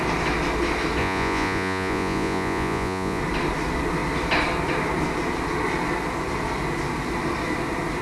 Cerro Sombrero, Región de Magallanes y de la Antártica Chilena, Chile - storm log - antenna II, fence
hilltop atenna II, contact mic on fence, wind force SW 31 km/h
Cerro Sombrero was founded in 1958 as a residential and services centre for the national Petroleum Company (ENAP) in Tierra del Fuego.